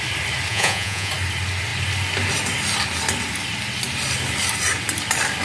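Liquid bubbling and sizzling in an aluminium wok over a gas flame, a steady hiss with a low hum beneath it. A few brief clicks and scrapes of a metal spatula against the pan come about half a second in, around two and a half seconds in, and again near the end.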